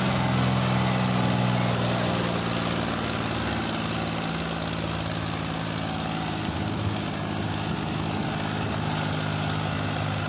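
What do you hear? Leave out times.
John Deere 5036 D tractor's three-cylinder diesel engine running steadily under load while pulling a disc harrow through soil.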